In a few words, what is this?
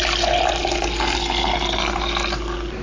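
liquid pouring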